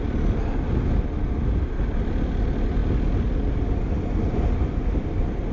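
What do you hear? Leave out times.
Steady wind rush and engine noise of a BMW R1250 GS boxer-twin adventure motorcycle under way.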